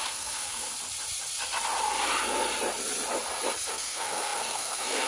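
Water spraying steadily from a hose nozzle onto a plastic toy car and the turf around it: a continuous hiss of the jet and its splashing.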